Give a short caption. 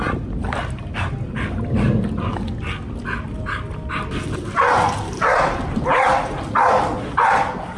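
Pit bull whining in quick repeated cries.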